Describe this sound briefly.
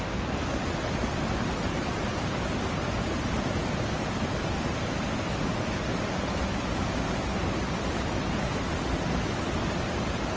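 Water from a rockwork fountain cascading down over the rocks, making a steady, even splashing rush that does not change.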